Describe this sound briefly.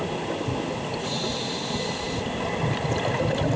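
Scuba diver breathing through a regulator underwater.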